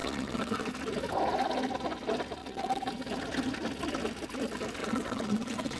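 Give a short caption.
A boat's motor running steadily, with faint voices of passengers murmuring over it.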